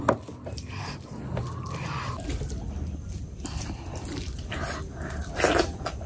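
Wet, dripping sounds of curry gravy tipped from a small plate onto rice, with a sharp click near the start as the plate is set down. Then a hand squishes and mixes the wet rice and gravy, and near the end comes a loud wet eating sound as a handful goes into the mouth.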